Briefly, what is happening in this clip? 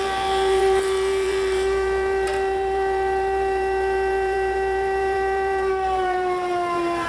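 Jointer running with a steady whine while boards are fed over the spinning cutterhead, adding three passes of rushing cutting noise.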